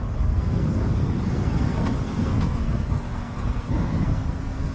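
Low, steady rumble of motor traffic, with a vehicle engine running.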